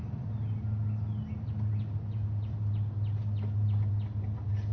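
A steady low hum, with a quick run of short high chirps, about three or four a second, in the middle and a few sharp clicks near the end.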